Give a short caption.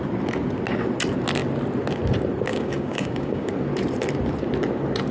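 Raw basmati rice grains crunched and chewed: a run of irregular sharp crunches and clicks over a steady low background hum.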